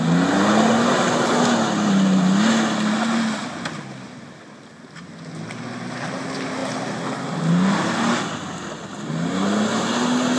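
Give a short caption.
Ford Explorer's engine revving hard in about six surges, its pitch climbing and falling with each, while the wheels spin and churn through mud.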